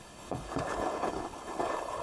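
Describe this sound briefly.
Bark-chip substrate rustling and clicking as a hand digs through a snake enclosure.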